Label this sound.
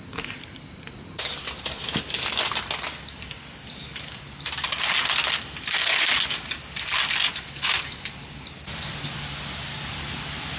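parchment paper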